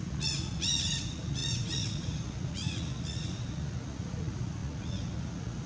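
A baby long-tailed macaque squealing: a run of about seven short, high-pitched, arched cries, bunched together in the first half.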